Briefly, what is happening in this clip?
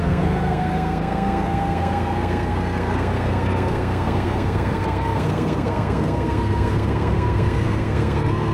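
Go-kart engines running at speed, their pitch slowly rising and falling with the revs, over a steady rush of noise.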